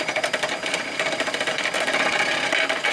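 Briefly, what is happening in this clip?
Microfiber towel rubbing degreaser across the stainless steel inside of a grill lid.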